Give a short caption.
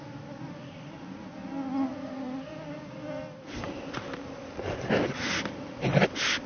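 Mosquitoes whining close to the microphone: a steady drone of several slightly wavering tones.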